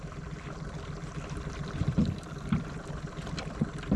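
Water lapping around a small boat, with a few short, dull knocks against the hull, the loudest about two seconds in.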